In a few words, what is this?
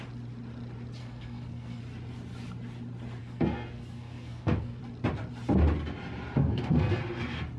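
cabinet shelf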